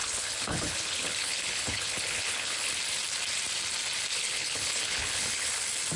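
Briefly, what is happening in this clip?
Steaks frying in hot melted butter with garlic and thyme, sizzling steadily as the butter is spooned over them. There are a few soft knocks from the basting spoon against the pan.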